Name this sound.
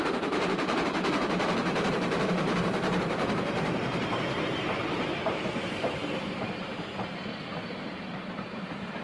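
steam train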